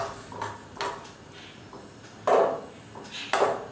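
A metal spoon mixing thick yogurt in a metal kadai, knocking and scraping against the pan a few times. The two loudest knocks come past the middle, about a second apart.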